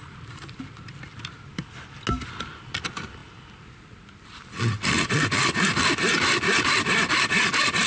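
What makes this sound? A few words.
hand saw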